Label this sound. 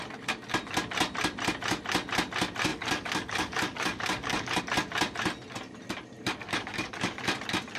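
power hammer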